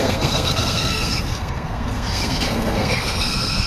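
Small electric motor and gearbox of an RC rock crawler whining as it drives, the whine dropping away briefly in the middle. A sharp knock comes right at the start.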